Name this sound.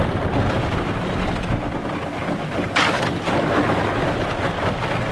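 canoe paddle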